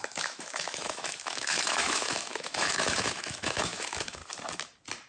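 Foil wrapper of a 2020 Panini Select football card pack crinkling and tearing as it is ripped open by hand. The crackling stops about four and a half seconds in.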